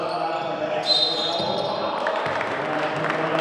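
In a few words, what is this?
game horn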